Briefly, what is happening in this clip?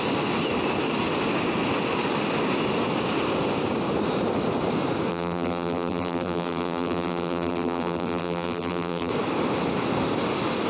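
Ocean surf breaking and washing up over a sandy beach.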